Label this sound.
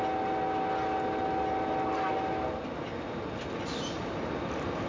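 locomotive horn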